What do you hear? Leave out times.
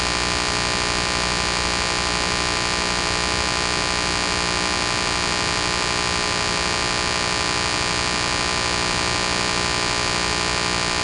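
Steady electrical hum with hiss, unchanging throughout, with no game or crowd sound in it.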